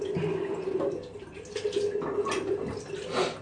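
Water running from a bathroom tap into the sink, with dripping and splashing, as used to rinse a safety razor between passes.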